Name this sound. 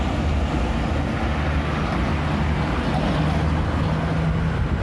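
truck engine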